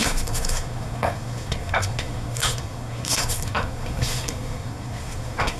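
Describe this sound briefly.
A kitchen knife cutting Brussels sprouts in half on a cutting board, with the halves dropped into a bowl.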